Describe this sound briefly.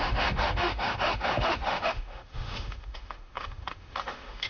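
Bow saw cutting through a dry dead branch in four spells of quick back-and-forth strokes, with short pauses between them.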